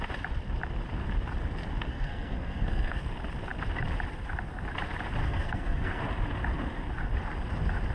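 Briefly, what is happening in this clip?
Wind rushing over the microphone with the rumble and rattle of a mountain bike descending a rough dirt trail at speed, full of small clicks and knocks from the bike over roots and rocks.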